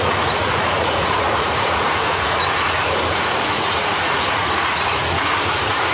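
Big Thunder Mountain Railroad mine-train roller coaster rolling along its track at steady speed, with the wheels giving a continuous rumble and clatter.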